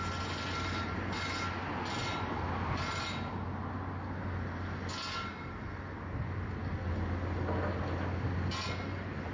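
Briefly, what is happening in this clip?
Komatsu PC228US LC hydraulic excavator working.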